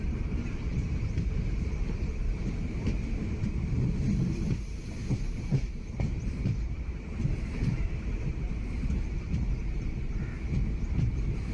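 Passenger train running at speed, heard from inside the coach: a loud, steady low rumble of wheels on the track, with a few sharper clicks and knocks around the middle.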